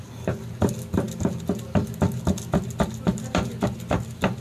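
Kitchen knife chopping soft ripe saba bananas, a steady run of knocks about three or four a second.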